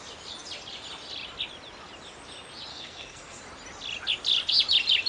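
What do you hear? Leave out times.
European robin singing.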